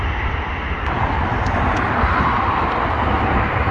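Electric train approaching, its running noise growing steadily louder, over a low rumble.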